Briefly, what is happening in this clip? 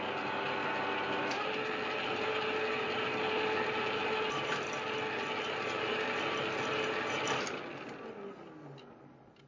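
Metal lathe running with a large rusty flange spinning in its chuck, the gearhead whirring steadily.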